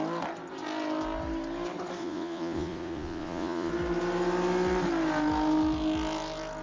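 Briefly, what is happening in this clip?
Cars drifting: engines held at high revs, the pitch rising and falling as the throttle is worked, with tyre squeal.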